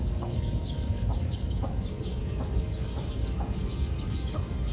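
Outdoor rural ambience: a steady high-pitched insect drone with many short, quick falling bird chirps over it, above a low background rumble.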